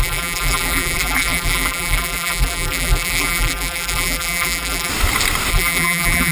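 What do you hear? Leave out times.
Dog sled gliding along a packed snow trail: the runners hiss over the snow while the sled knocks and rattles over the bumps, with frequent irregular low thumps and a few sharp clicks.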